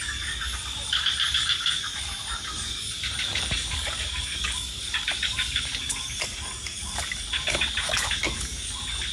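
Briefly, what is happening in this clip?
Night chorus of insects and frogs: a steady high insect trill.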